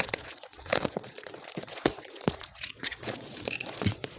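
A black plastic mailing bag being slit with a utility knife and pulled open by hand: irregular crinkling and tearing of the plastic, with sharp crackles.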